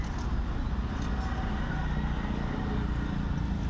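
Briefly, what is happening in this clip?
Steady street traffic rumble with indistinct voices and a few light clicks.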